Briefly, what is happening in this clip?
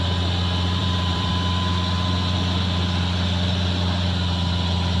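Hitachi crawler excavator's diesel engine running steadily as the machine moves on a lowbed trailer.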